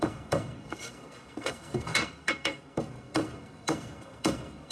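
Chinese cleaver chopping roast goose on a thick round wooden chopping block: about a dozen sharp chops at an uneven pace, some in quick pairs.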